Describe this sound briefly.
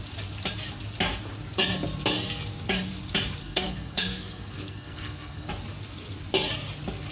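Finely ground dried shrimp sizzling in hot oil in a wok, with a metal spatula scraping and knocking against the wok in quick strokes as it is stirred.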